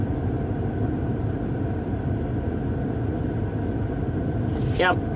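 Steady low hum inside a parked car's cabin, its engine idling.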